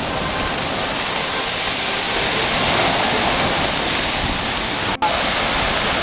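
Ground fountain firework burning, spraying sparks with a steady hiss and crackle.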